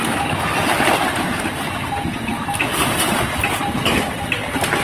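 Rustling and scraping as coconut saplings in plastic grow bags are handled and moved, over an outdoor background of faint bird calls.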